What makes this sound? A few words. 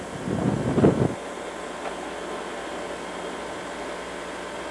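wind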